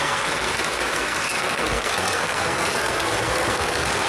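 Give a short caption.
HO scale model passenger train running along the track: a steady rolling rumble of wheels on rail with a few light clicks.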